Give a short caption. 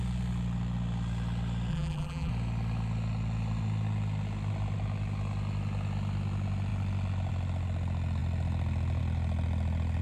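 Tractor diesel engine running hard and pulling a heavy trolley, with a steady low engine note.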